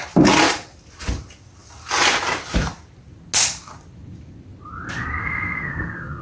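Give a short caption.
Plastic paint cup being handled in gloved hands: several short crinkling, rustling bursts.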